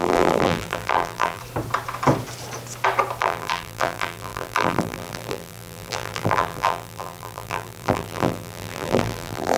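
Handling noises: a string of sharp clicks and knocks as a cable is plugged into a computer tower and a plastic device is shifted on a desk, over a steady low hum.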